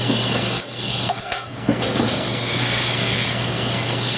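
Pasta and sauce simmering and hissing in a stainless sauté pan over a gas burner, heating to finish cooking the pasta, over a steady low hum.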